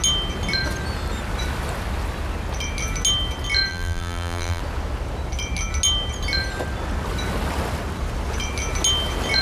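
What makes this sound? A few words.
wind chime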